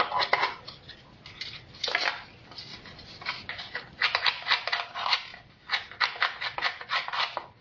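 Filling knife scraping and clicking against a plastic lid while working two-pack filler and hardener, in several bursts of quick short strokes with brief pauses between.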